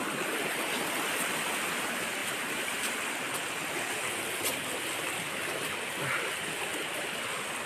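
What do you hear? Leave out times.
A stream running over rocks: a steady, even rush of water, with a few faint clicks.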